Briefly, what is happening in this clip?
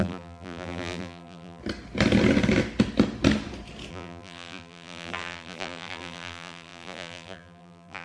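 A cardboard shipping box being opened with a box cutter: the blade slitting the packing tape.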